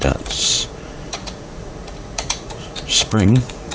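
Typing on a computer keyboard: a scattering of separate key clicks as a bone name is entered.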